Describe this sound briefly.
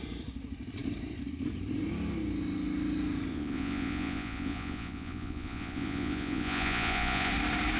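KTM 990 Adventure's V-twin engine running at low speed.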